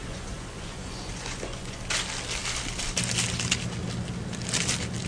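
Clear plastic fortune-cookie wrapper crinkling as it is torn open and handled, in a longer spell from a little past one and a half seconds in and a shorter one near the end.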